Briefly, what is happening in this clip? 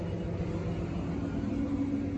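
Heavy diesel machinery running steadily close by, a low rumble with a steady hum.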